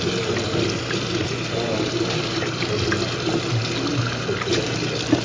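Tap water running steadily into a sink as someone washes their hands, with faint voices in the background.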